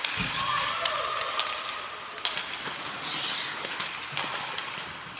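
Ice hockey play on a rink: skates scraping the ice, sharp clacks of sticks and puck several times, and faint distant shouts.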